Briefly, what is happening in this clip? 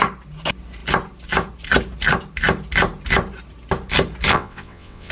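Chef's knife slicing a Korean green onion (daepa) on a wooden cutting board.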